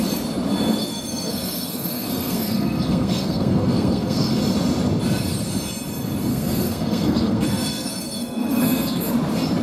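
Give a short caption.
ÖBB Nightjet passenger train arriving along the platform: a steady rumble of the rolling coaches.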